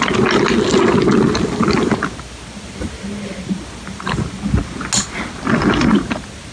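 Wooden toy trains pushed by hand along wooden track: a faint rattling rumble of wheels over the track for about two seconds, then scattered clicks and clacks as the engines are moved and knock together.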